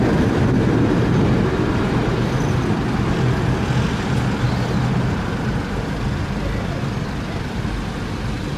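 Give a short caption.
Alstom Citadis 403 NG tram passing close by.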